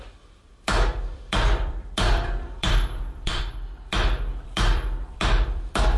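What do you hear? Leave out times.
Hand hammer striking a red-hot steel bar on an anvil. Two single blows come first.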